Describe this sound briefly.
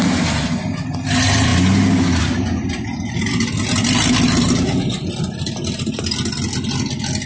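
1960 Buick's straight-piped 401 nailhead V8 idling.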